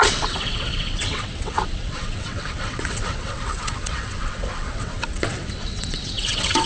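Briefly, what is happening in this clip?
Food being prepared by hand.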